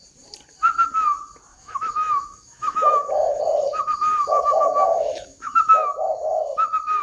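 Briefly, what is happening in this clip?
Spotted doves cooing.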